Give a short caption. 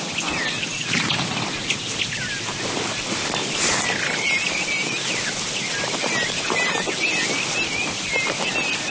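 Many young quail peeping: a steady stream of short high chirps, overlapping, with scattered rustles and knocks of brush.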